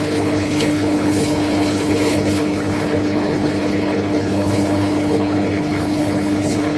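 Samsung WW90 front-loading washing machine spinning its drum in the pre-wash spin, a steady motor whine over a low hum that holds one pitch, with no change in speed.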